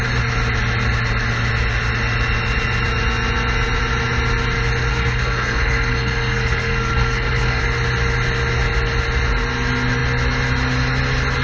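Suzuki GSX-R sport bike's inline-four engine holding a steady note while cruising at highway speed, with heavy wind and road noise. Near the end the engine note falls, then picks up again at a higher pitch.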